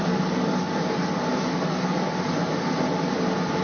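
Steady hum of an electric forge air blower, holding a constant pitch with several steady tones.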